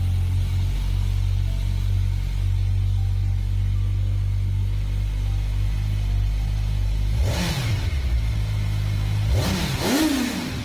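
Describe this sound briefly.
Kawasaki Ninja 1000SX's 1043 cc inline-four idling steadily through its stock exhaust.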